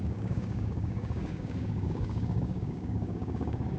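A steady low boat-engine drone mixed with wind on the microphone and the wash of sea water.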